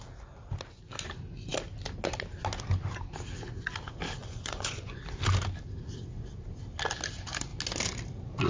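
Tape measures being handled: blades drawn out and their loose metal end hooks wiggled by hand, giving irregular small clicks and rattles, a sharper snap shortly after the start.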